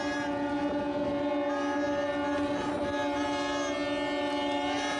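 Several boat horns sounding together in one long, steady, unbroken chord over wind and sea noise.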